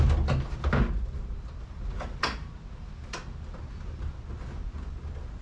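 A few sharp plastic knocks and clicks as a Makita cordless-tool battery charger is handled and fitted against a plywood wall, spread over the first three seconds or so, then only a low steady hum.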